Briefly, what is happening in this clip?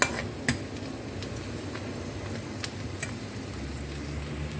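Chopped onion and garlic sizzling as they sauté in a nonstick frying pan, stirred with a metal slotted spatula that clicks and scrapes against the pan. The garlic is not yet browned.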